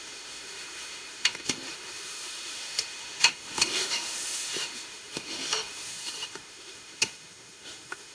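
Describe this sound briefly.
Beef sizzling as it fries in oil in an aluminium pressure-cooker pot, with a steel ladle scraping and knocking against the pot in repeated spells of stirring.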